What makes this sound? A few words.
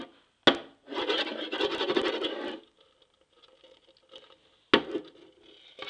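scratching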